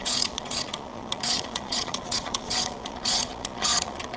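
Ratcheting torque wrench clicking in short runs, roughly two a second, as the oil pan bolts are run down and tightened.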